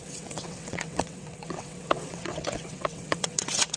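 Light clicks, scrapes and clothing rustle close to a belt-worn camera as a shooter loads and makes ready a Glock 20 10mm pistol, with a quick cluster of sharper clicks near the end.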